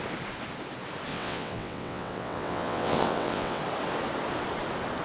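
Ocean surf washing up the beach, swelling about halfway through, with wind buffeting the microphone.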